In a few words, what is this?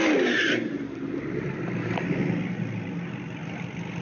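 car burnout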